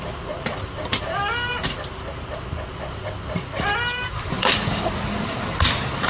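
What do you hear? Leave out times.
A hand hoe chopping into dry soil.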